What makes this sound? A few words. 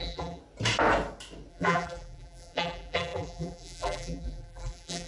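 wooden spoon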